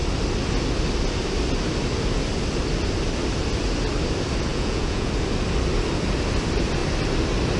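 Loud, steady roar of rushing water from the Yellowstone River's rapids pouring over the brink of the 109-foot Upper Falls.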